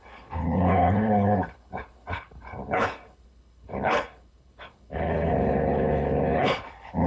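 Standard poodle play-growling: two long growls with two sharp barks between them, and another growl starting near the end.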